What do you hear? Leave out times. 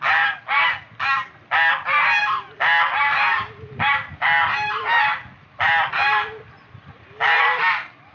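White domestic geese honking loudly over and over.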